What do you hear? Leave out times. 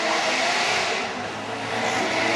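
Car engines running and revving at a track day, their pitch rising and falling.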